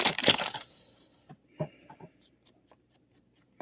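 Baseball trading cards being handled and flipped through: a short rustle in the first second, then a few faint, light clicks.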